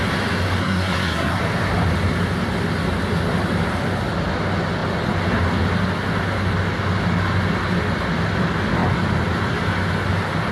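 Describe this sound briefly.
Inside an InterCity passenger coach running at speed: a steady low rumble of wheels on rails, with a few faint clicks at irregular intervals.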